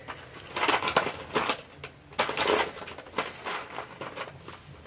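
Plastic packaging rustling and crinkling in several short bursts, off the kind of small toy pieces being handled and unwrapped.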